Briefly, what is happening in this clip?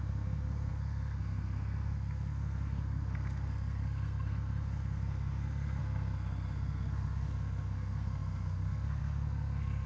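Jeep Cherokee XJ's 4.0-litre straight-six running low and steady through a Flowmaster 40 Series exhaust as it crawls at low speed, with tyres crunching and scraping over stones and gravel.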